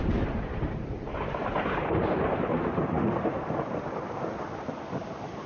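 Thunder rumbling and dying away, then rain falling steadily with a patter of drops.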